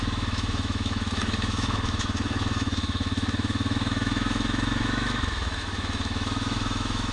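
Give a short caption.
ATV engine running steadily under way over loose gravel and rocks, with the tyres crunching on the stones.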